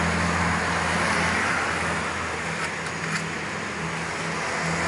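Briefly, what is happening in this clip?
A motor vehicle engine running steadily as a low hum.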